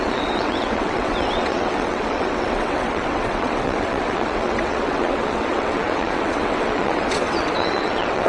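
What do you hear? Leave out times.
Steady rushing of a mountain river.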